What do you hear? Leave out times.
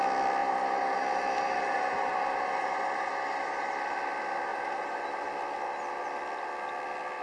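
A steady engine hum, like a vehicle idling, that slowly fades away.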